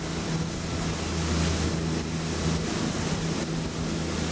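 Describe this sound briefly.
A boat's engine running with a steady low hum, under wind buffeting the microphone and the wash of sea water. The wind noise swells and eases by turns.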